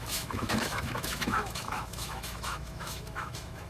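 A dog panting, short quick breaths at about two to three a second, the strongest about a second in.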